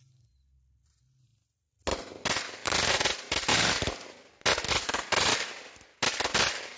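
A bundle of small red firecrackers going off: a faint fuse hiss for about two seconds, then a rapid, uneven string of loud bangs in clusters with short gaps.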